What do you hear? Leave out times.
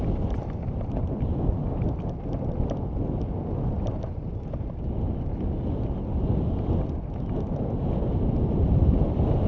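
Wind buffeting the microphone during a fast mountain bike descent on a dry dirt trail, over a rumble of tyres on loose gravel. Scattered sharp clatters come from the bike over rocks and bumps.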